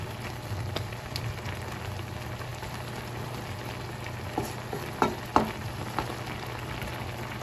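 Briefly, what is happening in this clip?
Garlic butter shrimp frying in an aluminium wok, a steady sizzle.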